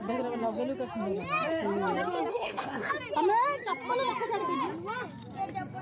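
Several children talking and calling out over one another.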